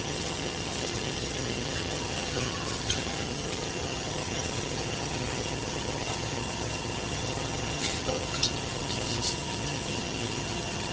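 Steady machine hum with several fixed tones, unchanging throughout, and a few light clicks about seven and a half seconds in.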